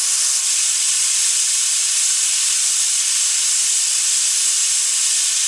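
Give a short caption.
1913 0-4-0 saddle-tank steam locomotive blowing off steam from the top of its boiler, most likely through a lifted safety valve, which is a sign the boiler is at full working pressure. It makes a loud, steady, high-pitched hiss that does not change.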